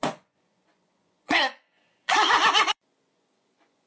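Inflated rubber balloon squealing as air is let out through its stretched neck: three short squeals, the second falling in pitch and the last and longest wavering up and down.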